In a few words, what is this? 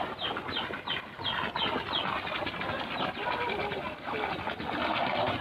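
bird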